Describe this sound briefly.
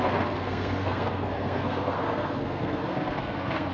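Military helicopter flying low overhead: a loud, steady drone of rotor and turbine.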